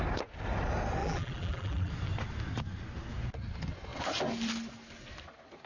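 A car's engine running as its tyre rolls slowly onto balloons on asphalt, with a few sharp pops as balloons burst and a louder burst about four seconds in.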